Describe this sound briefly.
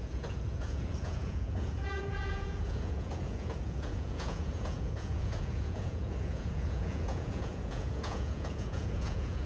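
New York City subway train running past on the tracks.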